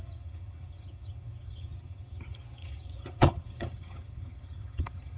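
A soccer ball kicked once with a sharp thump about three seconds in, then a fainter knock about a second and a half later, over faint outdoor background.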